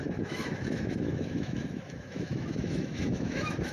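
Wind buffeting the microphone of a hand-held camera being carried: an unsteady low rumble that swells and dips.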